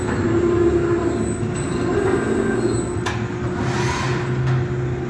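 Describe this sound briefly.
RAS Turbobend Plus 62.30 CNC sheet-metal folding machine running a 90-degree fold cycle: a steady motor and drive hum.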